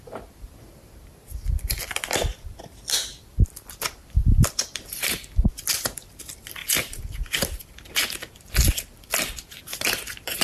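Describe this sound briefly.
Slime being stretched, folded and pressed by hand, giving quick irregular sticky pops and crackles.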